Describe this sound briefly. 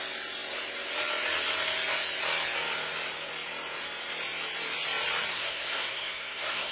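Handheld laser head stripping rust from a steel channel.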